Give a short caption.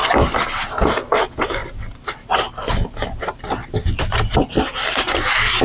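Green cardstock being folded and creased by hand: quiet rustling and scraping of the card with scattered short ticks and taps.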